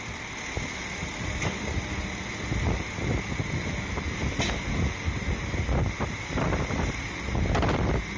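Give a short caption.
Flatbed tow truck's engine running to drive its hydraulic tilt-and-slide bed, a steady hum with a constant high whine.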